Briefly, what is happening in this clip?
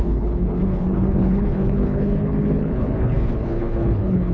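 VW Golf 7.5 GTI TCR's turbocharged 2.0-litre four-cylinder engine driven hard on track, its pitch climbing and dropping repeatedly through gear changes, braking and acceleration, over steady road and wind rumble.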